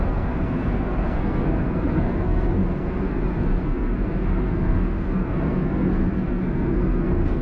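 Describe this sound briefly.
Moscow Metro 81-740/741 Rusich train running between stations, heard from inside the passenger car: a steady, loud rumble of wheels on rails and tunnel noise.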